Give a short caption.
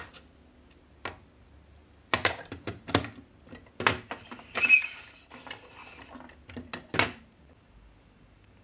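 Large plastic building blocks and marble-run track pieces being handled and pressed together: a long run of sharp plastic clicks and clacks.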